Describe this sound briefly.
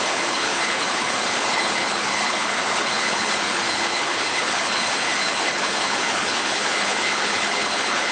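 Ship's engine-room machinery running, with the MAN B&W 6S50MC-C two-stroke main engine and its turbocharger.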